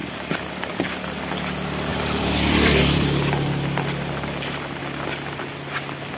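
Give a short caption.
Heavy rain falling steadily.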